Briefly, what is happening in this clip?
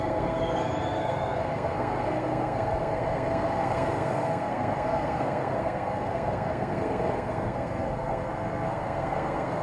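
Motorcycle engine pulling a tuk-tuk trailer, running steadily at low speed, with tyre noise and surrounding street traffic.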